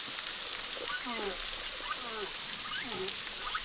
humpback whales, boucan canot, ile de la reunion
enregistré avec un hydrophone DPA lors du tournage SIGNATURE
2 September 2010